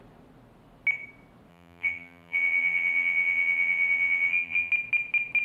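RadioLink RC8X transmitter beeping at each touch-screen key press as channel 1's end point is stepped down from 100 to 50. It gives two single beeps, then a fast run of beeps for about two seconds, then a few slightly higher beeps at about four a second near the end.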